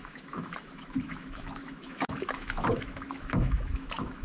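Water splashing and lapping with scattered knocks and handling noises, a few louder splashes near the start and about two and a half to three and a half seconds in, and a faint steady hum setting in about a second in.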